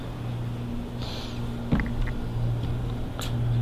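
A steady low hum with a fainter overtone above it, likely from a nearby machine. There is a short hiss about a second in, and a few light clicks.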